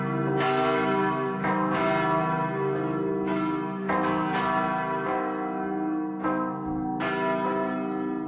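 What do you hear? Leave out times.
Several large church bells swinging and ringing, heard from inside the belfry, one bell hand-rung by rope.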